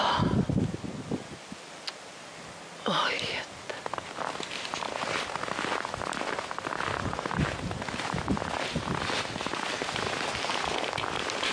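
Crunching of footsteps and camera handling in fresh snow, a steady run of small irregular crackles through the second half. A breathy, whisper-like voice sound comes at the start and again about two and a half seconds in.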